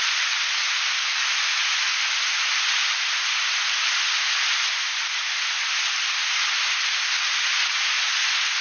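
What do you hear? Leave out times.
Steady sizzling hiss of battered banana slices frying in hot oil in a pan over a gas camp stove.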